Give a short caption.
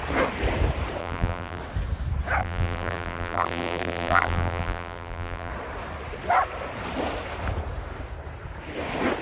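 Wind buffeting the microphone over small waves lapping at the shore.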